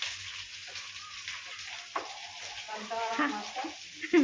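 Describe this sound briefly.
Sliced onions frying in hot oil in a kadhai on a gas stove, a steady sizzle throughout.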